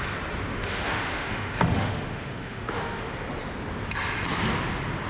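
Ice hockey play: skate blades scraping the ice and sticks clattering, with a loud knock about one and a half seconds in and a couple of smaller knocks later.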